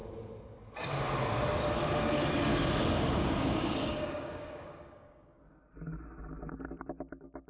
Sound effects > Animals
Deep sea creature / kraken roar created in Audacity. Built from multiple layered sounds (pitch-shifted growls, low rumbles, and processed animal/voice elements) to make a huge underwater monster scream, similar to a kraken or SCP-3000 in the deep ocean. Edited and designed entirely in Audacity using heavy EQ, echo, reverb, distortion, and time-stretching to get a slow, massive, distant feel, as if it’s calling from far below the surface. Extra low-end boosted for a deep, rumbling impact, with subtle watery texture to sell the undersea vibe. Good for horror games, underwater monsters, deep-sea atmospheres, SCP-style creatures, and dark ambient soundscapes. Use responsibly—may induce existential dread!